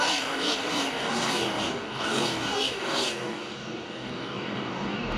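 A pack of NASCAR K&N Pro Series West stock cars' V8 engines going past at racing speed, several cars in quick succession. After about three and a half seconds the pack has gone by and the sound drops to a quieter, steady drone of engines further round the track.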